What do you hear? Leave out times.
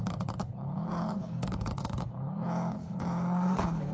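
Subaru Impreza flat-four engine with an aftermarket exhaust revved hard over and over.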